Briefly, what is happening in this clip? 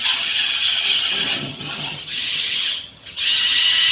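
Small electric motors and plastic gear train of a motorized LEGO Technic crane whirring as the boom lowers from upright.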